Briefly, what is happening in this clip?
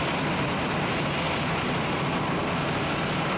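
Airbus A320 jet engines running at taxi power: a steady rushing noise with a thin high whine over it.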